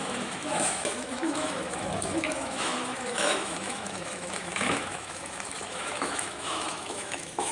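Cooked dal being spooned into simmering greens in an aluminium pressure-cooker pan and stirred with a wooden spatula: a low steady sizzle with scattered clicks and scrapes of spoon and spatula against the pan.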